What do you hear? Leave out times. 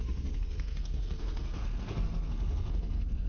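Car running along a rough village road, heard from inside the cabin: a steady low rumble of engine and road.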